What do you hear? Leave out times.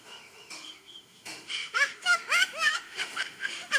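A young girl giggling.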